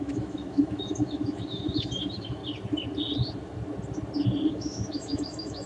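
Birds chirping: quick repeated high trills with short varied calls between them, over a steady low background.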